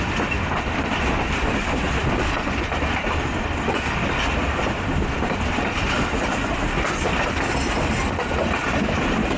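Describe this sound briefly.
Passenger train coaches running along the track, heard from an open coach doorway: a steady rumble with a continuous clatter of wheels on the rails.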